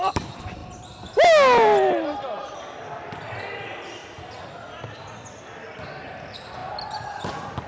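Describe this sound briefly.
Volleyball rally in a reverberant gym.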